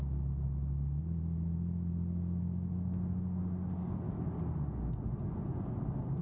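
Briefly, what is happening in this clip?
2009 Nissan 370Z's 3.7-litre V6, heard from inside the cabin through a Fast Intentions exhaust with 18-inch carbon-fibre resonators and non-resonated high-flow cats.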